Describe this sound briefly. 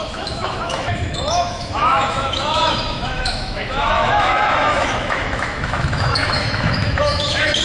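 Basketball game sounds in a large gym: the ball bouncing on the hardwood floor, with scattered voices from players and the crowd.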